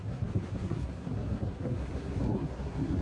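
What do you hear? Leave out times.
BNSF coal train's open-top coal cars rolling past: a steady rumble of steel wheels on the rails, broken by many uneven knocks.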